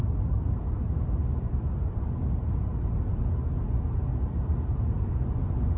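Steady road and tyre rumble inside the cab of a Ford F-150 Lightning electric pickup cruising at about 55 mph, with no engine note.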